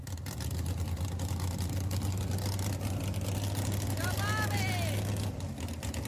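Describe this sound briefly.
Drag-race car engines running loudly with a deep steady drone.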